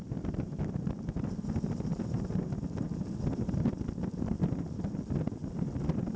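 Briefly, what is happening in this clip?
Steady wind rumble buffeting the microphone of a camera mounted low on a motorcycle moving at road speed. No distinct engine note stands out above the rumble.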